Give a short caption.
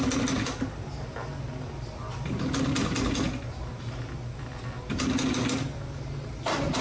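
Industrial sewing machine stitching seat-cover panels together in several short runs of fast needle strokes over a steady motor hum, stopping and starting as the seam is guided and lined up.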